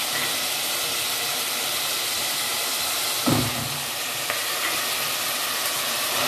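Chopped onion sizzling in oil in an aluminium pot, a steady hiss. A dull knock about halfway through and a smaller one near the end come as raw minced meat is tipped into the pot from a plate with a wooden spoon.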